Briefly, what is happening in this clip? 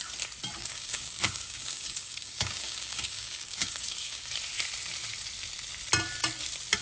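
Marinated chicken pieces sizzling in hot oil in a stainless steel skillet, with a metal spatula scraping and clinking against the pan as the pieces are stirred and turned.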